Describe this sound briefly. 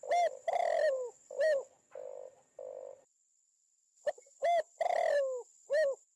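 Mixed calls of spotted doves, red collared doves and zebra doves.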